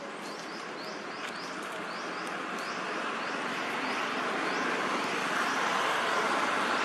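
A vehicle's steady rushing noise, growing louder throughout. A bird chirps about twice a second over it, fading out about halfway through.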